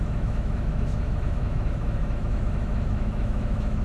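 Diesel engine of an Irisbus Agora S city bus idling steadily, heard from inside the passenger cabin as a continuous low hum.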